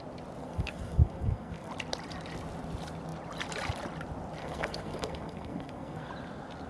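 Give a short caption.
Water splashing and sloshing in short bursts as a hooked carp thrashes at the surface close to the bank while being played.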